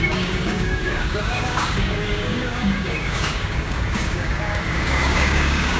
Soundscapes > Urban
Street Ambience, Chinatown, Bangkok, Thailand (Feb 22, 2019)
Field recording of lively street sounds in Chinatown, Bangkok, Thailand, captured on February 22, 2019. Includes traffic noise, vendors, and the characteristic energy of the neighborhood.